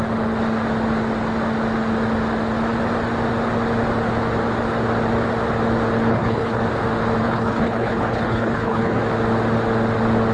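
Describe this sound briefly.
Motor and propeller of an RC FPV plane in flight: a steady propeller drone over a rush of wind noise.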